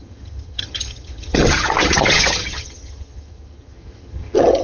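Stones dropped into an open borewell splash into the water inside it, the hollow splash dying away inside the casing. It happens once about one and a half seconds in, with a sharper short knock near the end.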